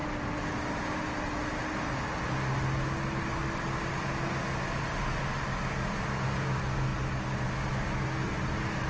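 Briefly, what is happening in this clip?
Jeep CJ5 engine running steadily under load as the Jeep climbs a rough dirt trail.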